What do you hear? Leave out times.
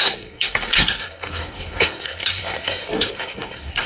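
Two people eating rice and curry with their hands close to the microphone.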